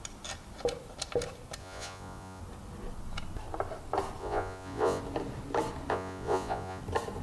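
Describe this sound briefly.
Hand screwdriver driving screws into a wooden panel: a run of irregular sharp clicks with short creaks as the screws turn into the wood.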